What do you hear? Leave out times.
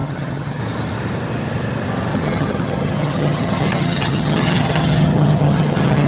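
Road traffic: car engines humming as vehicles pass and turn through the intersection.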